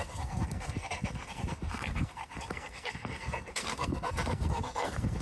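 A dog panting, with scattered clicks and knocks in the background.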